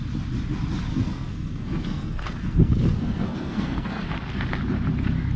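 Wind buffeting the camera's microphone: a steady low rumble with a brief louder bump about two and a half seconds in.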